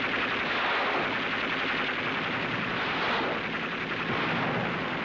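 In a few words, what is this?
machine gun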